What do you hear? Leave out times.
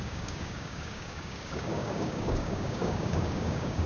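Steady rain with rolling thunder.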